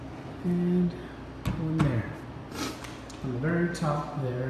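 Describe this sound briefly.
Repeated clinks and knocks of metal-lidded dispensers, bowls and bottles being set down and moved around on a countertop and wire rack, with an indistinct voice at times.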